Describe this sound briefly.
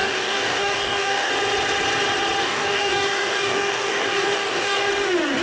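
Electric hoist motor whining steadily as it lowers an outboard into a test tank.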